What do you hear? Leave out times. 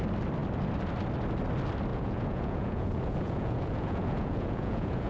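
Steady rush of wind buffeting a car-mounted camera's microphone at highway speed, mixed with road noise, a deep, even rumble with no change through the stretch.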